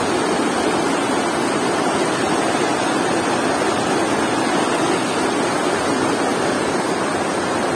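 Shallow, fast river rushing over a stony bed in small rapids: a steady, even rush of water.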